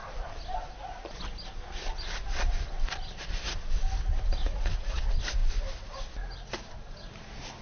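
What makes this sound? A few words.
chicken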